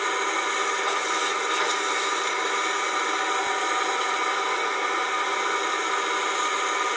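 Twin-head laser cutter running as it cuts 6 mm birch plywood: a steady hiss of air blowing from the cutting heads' air-assist nozzles together with the machine's fans, with several faint steady hums underneath.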